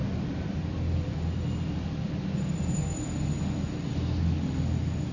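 A steady low hum and rumble, with a few faint, thin high tones about one and two and a half seconds in.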